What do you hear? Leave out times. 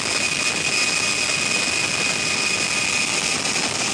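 Propeller aircraft's engine and propeller running steadily in flight, heard from inside the cabin as a loud, unbroken drone with a constant high whine.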